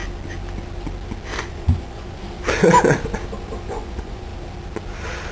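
A boxer dog eating a raw fish: small smacking and chewing clicks, with one louder, noisy burst about half a second long about two and a half seconds in.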